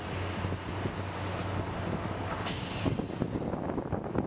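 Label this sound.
engine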